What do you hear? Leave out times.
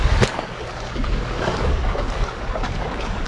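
Wind buffeting the microphone in gusts over sea water washing against a rocky shore.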